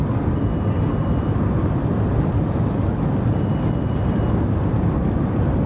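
Cabin noise of the Shanghai Maglev (Transrapid) train running at top speed, about 430 km/h: a steady, loud rushing rumble.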